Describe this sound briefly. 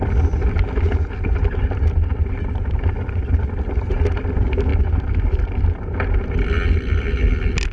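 Wind buffeting the microphone of a camera riding along on a single-speed cyclocross bike, with a heavy low rumble and many quick rattles and knocks as the bike rides over rough ground.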